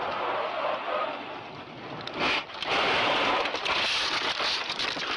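A car crash heard from inside the cabin: steady road noise, then a sudden hit about two seconds in, followed by a couple of seconds of loud crunching and crackling as the car and its windshield are smashed.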